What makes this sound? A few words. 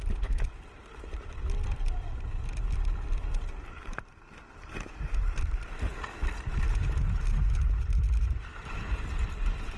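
wind noise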